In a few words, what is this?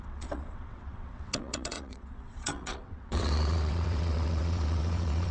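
diesel engine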